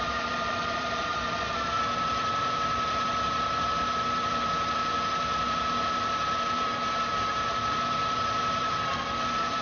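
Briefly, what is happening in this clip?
LG V194H DVD/VCR combo's reel drive winding a T-120 VHS cassette at high speed, a steady mechanical whine over a noisy whir.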